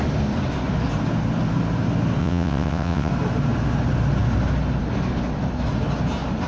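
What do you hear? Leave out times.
Mercedes-Benz OF-1722M city bus under way, heard from inside the passenger cabin.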